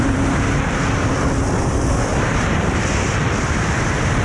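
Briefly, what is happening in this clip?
Engine of an off-road vehicle running under throttle, with heavy wind noise on the microphone.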